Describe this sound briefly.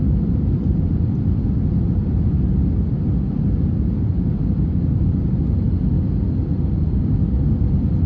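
Cabin sound of an Airbus A320-family airliner on final approach: a steady, loud low rumble of engines and airflow.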